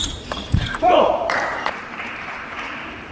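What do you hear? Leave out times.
Table tennis ball clicking sharply off bat, table and floor a few times.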